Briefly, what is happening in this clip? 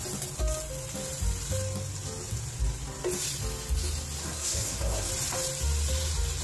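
Onion and tomato sizzling as they sauté in a stainless steel pot, stirred with a slotted spatula that scrapes and knocks against the pot now and then.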